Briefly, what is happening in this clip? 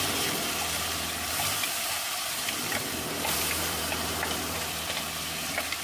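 Onion, garlic, ginger and green chilli paste sizzling steadily as it fries in hot mustard oil in a kadai, stirred with a spoon.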